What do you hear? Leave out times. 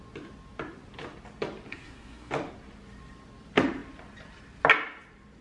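A deck of affirmation cards being shuffled by hand: a long run of quick papery riffles and sharp card slaps at uneven intervals.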